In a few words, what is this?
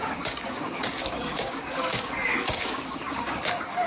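knife chopping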